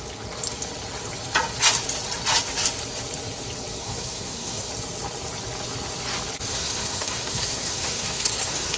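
Yeast donuts frying in shallow hot oil in a cast-iron skillet: a steady bubbling sizzle with a few light clicks early on. The sizzle grows a little louder about two-thirds through as more dough goes into the oil.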